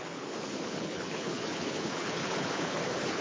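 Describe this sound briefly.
Sea waves washing onto a shore.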